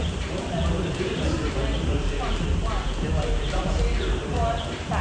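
Jump rope turning steadily, its rope ticking on the rubber gym floor and feet landing in an even rhythm, with voices in the background.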